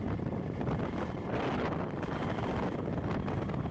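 Wind buffeting the microphone on a moving motorcycle, with the bike's engine running steadily underneath.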